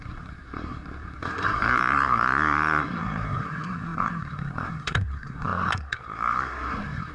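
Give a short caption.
Suzuki RM-Z250 four-stroke single-cylinder motocross engine revving up and dropping back again and again as the rider opens and shuts the throttle on a dirt trail.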